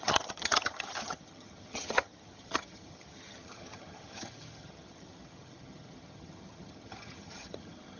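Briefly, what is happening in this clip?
Wax-paper wrapper of a 1985 Garbage Pail Kids trading-card pack crinkling and tearing as it is torn open and the cards are pulled out.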